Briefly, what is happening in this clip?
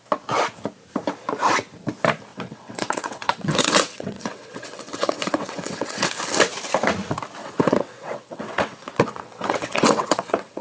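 Plastic shrink-wrap being torn off a sealed trading-card box and crumpled, with cardboard boxes handled as it is opened.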